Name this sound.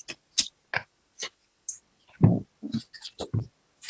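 clicks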